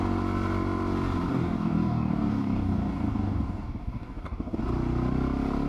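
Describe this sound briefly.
Suzuki DR-Z400's single-cylinder four-stroke engine running under way, heard from the rider's seat. Its pitch rises and falls as the bike accelerates and eases off, with two brief drops in the sound.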